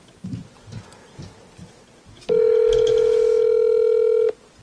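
Telephone ringback tone from a mobile phone held to the ear while an outgoing call rings: one steady ring about two seconds long, starting about halfway through, after a stretch of near quiet.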